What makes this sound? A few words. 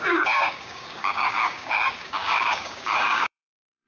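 animal calls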